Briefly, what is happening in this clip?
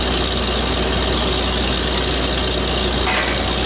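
Truck-mounted borewell drilling rig running steadily while drilling, its engine and air compressor driving the drill.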